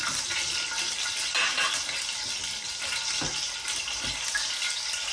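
Mustard seeds, curry leaves and other whole spices sizzling and crackling in hot oil in an aluminium pot, with a sharp clatter about one and a half seconds in.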